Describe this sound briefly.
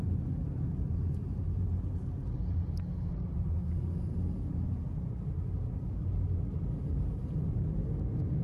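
Steady low engine and road rumble of a car, heard from inside its cabin as it creeps along in slow traffic.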